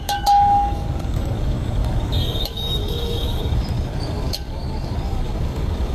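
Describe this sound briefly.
Metal spoon clinking against steel tins as puffed rice and spices are scooped into a steel mixing tumbler: scattered sharp clinks that ring briefly.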